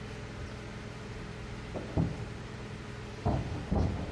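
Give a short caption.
Distant weapons fire from fighting heard over a steady low rumble.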